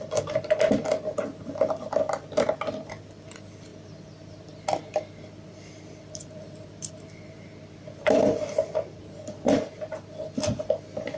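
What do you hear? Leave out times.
Irregular clicks, taps and scrapes of a screwdriver working the screws of a plastic wireless gamepad's shell as it is unscrewed and handled.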